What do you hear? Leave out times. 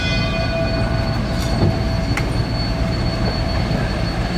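Durango & Silverton K-28 steam locomotive No. 473 standing under steam.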